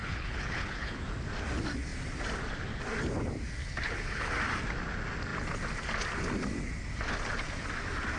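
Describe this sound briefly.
Wind rushing over a helmet-mounted action camera's microphone, with mountain-bike tyres rolling over a dirt trail, during a fast descent.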